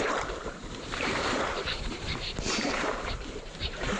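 Damp groundbait crunching and rustling as it is squeezed and packed by hand, in several squeezes about a second apart, with one sharp click about two and a half seconds in.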